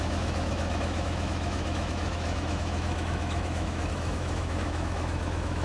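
Sakai single-drum road roller's diesel engine running steadily with a constant low hum as the machine drives over a crushed-stone road base.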